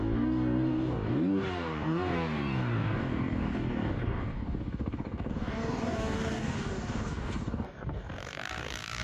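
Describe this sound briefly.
Dirt bike engines revving up and down through the gears as riders accelerate along trails and up a hill.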